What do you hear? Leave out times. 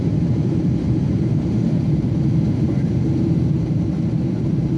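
Steady, loud rumble of a jet airliner in flight heard from inside the cabin: engine and airflow noise, with a faint steady hum running through it.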